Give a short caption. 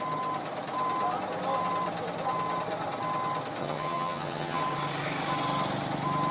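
Caterpillar 950 wheel loader's reversing alarm beeping steadily in a regular on-off rhythm over its diesel engine running.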